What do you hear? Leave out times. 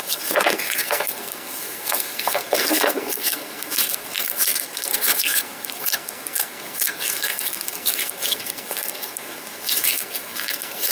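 Glitter slime being stretched, squeezed and poked by hand: irregular sticky clicks and small pops.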